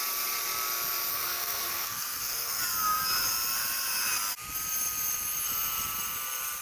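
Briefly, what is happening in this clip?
Compact corded circular saw starting up and ripping a taper along a plywood board, its motor whine sagging in pitch as the blade bites. It breaks off briefly a couple of times before cutting on.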